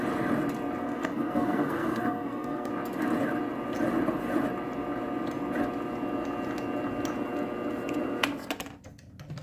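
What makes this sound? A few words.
metal lathe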